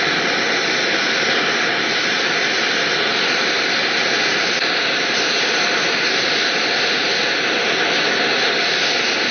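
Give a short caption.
Oxy-fuel torch with a rosebud heating tip burning with a steady roaring hiss, its flame played on a cast iron valve part that is being heated and built up with cast iron filler rod.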